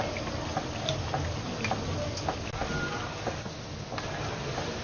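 Battered smelt fish (kachki) pakoras deep-frying in hot oil: a steady sizzle with scattered small pops and crackles.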